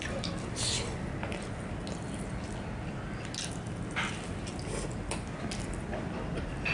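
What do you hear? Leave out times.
Close-up wet eating sounds of khichuri eaten by hand: irregular short smacks, clicks and squishes from chewing and from fingers working the rice, over a steady low hum.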